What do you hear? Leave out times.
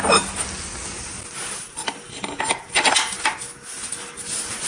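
Light metal-on-metal clicks and clinks in four short clusters as a steel camshaft alignment tool is fitted onto the camshafts of a BMW N46 four-cylinder engine.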